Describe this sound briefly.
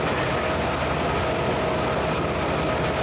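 WDP4B (EMD GT46PACe) diesel-electric locomotive running at speed, heard from inside the cab, with its steady engine and rail noise.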